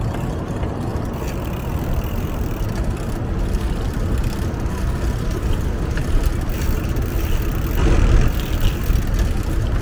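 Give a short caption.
Steady low rumble of wind on the microphone of a moving bicycle, mixed with passing road traffic, swelling louder a few times.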